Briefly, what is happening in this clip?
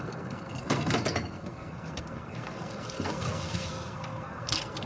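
A metal sediment grab sampler hauled up on its cable and set down on a boat deck.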